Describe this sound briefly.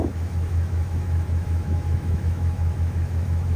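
Steady, loud low drone of a ship's engines underway at sea.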